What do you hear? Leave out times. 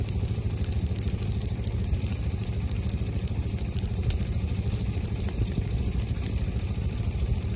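Low surface fire burning through dry leaf litter and pine straw, crackling steadily with scattered sharp pops over a steady low rumble.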